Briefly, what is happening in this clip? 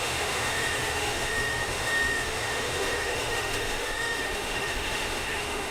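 Tractor and trailed potato harvester running steadily: engine rumble with a steady high-pitched whine on top.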